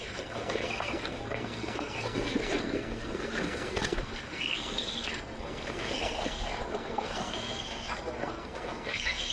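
Water splashing and swirling as a hooked pike is fought in close to the bank on spinning tackle, in repeated surges about a second apart, with one sharp click a little before halfway.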